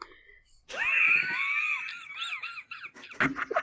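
A person's voice over an online voice call, garbled by a bad connection into a warbling, robotic sound, followed by laughter near the end.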